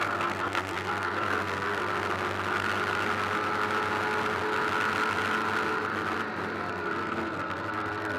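Ford Puma cup race car's engine running hard at track speed, heard from inside the stripped cabin with road and wind noise. It drops slightly in loudness and loses some of its high end about six seconds in.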